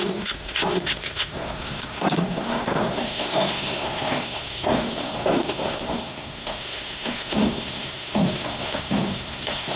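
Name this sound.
grilling steak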